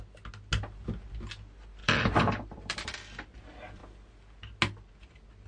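Scattered small clicks, taps and scrapes as a bathroom scale's circuit board is handled and worked off its plastic carrier. A quick run of rattling clicks comes about two seconds in, and a single sharp click comes near five seconds.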